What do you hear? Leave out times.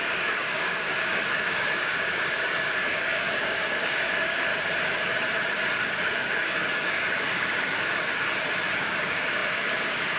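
Needle looms weaving belt webbing, running steadily: a dense, continuous mechanical clatter with a constant whine over it.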